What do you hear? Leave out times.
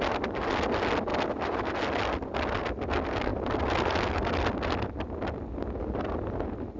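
Wind buffeting the microphone from a moving vehicle, over the low rumble of the vehicle running along a wet road.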